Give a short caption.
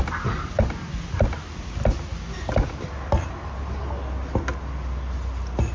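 Cleaver chopping on a wooden cutting board.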